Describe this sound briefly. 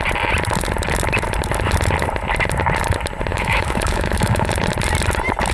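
Dense, irregular crackling and scraping of hok skis sliding over snow while a pair of dogs pulls ahead on a towline.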